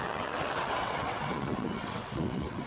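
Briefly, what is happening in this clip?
A car passing the bicycle.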